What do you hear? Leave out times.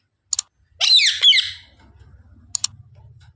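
Pet parakeet calling.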